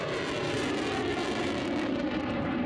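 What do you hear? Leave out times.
MiG-29 fighter's twin RD-33 turbofans at high power as the jet pulls up and climbs away.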